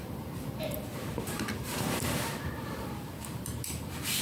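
Small plastic clicks and rubbing as a miniature model railway tank wagon is handled and turned over in the hand, a handful of sharp ticks scattered through it.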